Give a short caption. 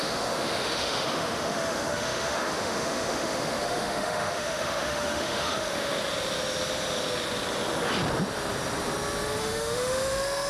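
A hexacopter's six Multistar Elite 2204 2300KV brushless motors spinning Gemfan 5030 three-blade props, making a steady whine of several close tones over a rushing hiss.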